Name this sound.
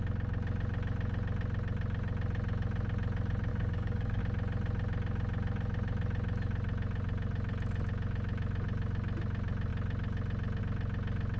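tractor engine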